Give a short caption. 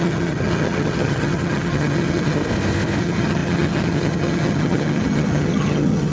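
Motorcycle engine running while riding, its pitch rising and falling several times as the bike speeds up and eases off, over a steady rush of wind and traffic noise.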